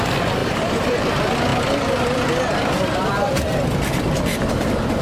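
Bus engine running with a steady low rumble, under people's voices, with a few sharp clicks and knocks near the end.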